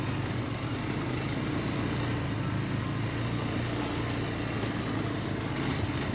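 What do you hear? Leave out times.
ATV engines running steadily on a dirt trail.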